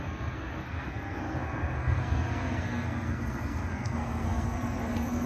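Battery-electric articulated city bus driving past close by: low tyre and road rumble with a steady hum from its drive, which comes in about two and a half seconds in and grows louder as the bus passes.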